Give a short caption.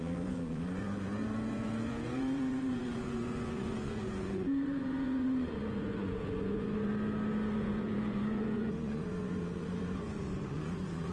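Polaris Switchback Assault snowmobile's two-stroke engine running under way, its pitch rising and falling repeatedly as the throttle is worked.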